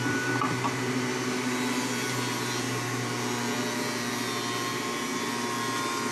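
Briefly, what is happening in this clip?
Electric centrifugal juicer running with a steady motor hum as an apple is pressed down the feed chute with the pusher and ground.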